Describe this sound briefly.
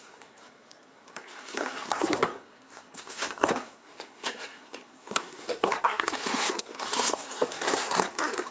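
Cat claws scratching and scrabbling at a cardboard box.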